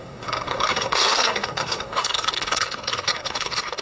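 Small metal clicks and taps as screws and washers are handled and fitted by hand into an aluminium motorcycle top-box base plate, with a short scrape about a second in.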